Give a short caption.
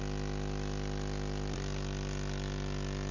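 Twenty-four Alpine Type R 10-inch subwoofers, powered by eight Rockford Fosgate 2500.1 amplifiers, playing bass at very high level, heard from inside the truck's cab.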